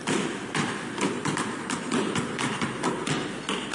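A basketball being dribbled on a hard court, bouncing about twice a second in a steady rhythm.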